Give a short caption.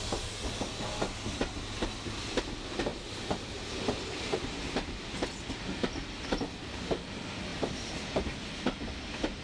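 Ex-LSWR M7 class steam tank engine arriving with its coaches and passing close by. A rumble grows louder.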